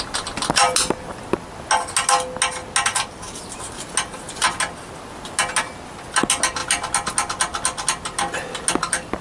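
Hand ratchet clicking in runs of quick clicks, about seven a second, with short pauses between, as it undoes exhaust header nuts; a few separate knocks about half a second in.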